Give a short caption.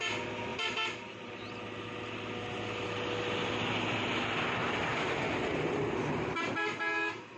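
Tracked hydraulic excavator's diesel engine running, its level rising and falling as the boom and bucket work under load.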